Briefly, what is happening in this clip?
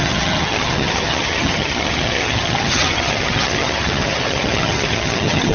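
Mountain river rushing steadily over rocks, with wind gusting on the microphone and a couple of brief clicks.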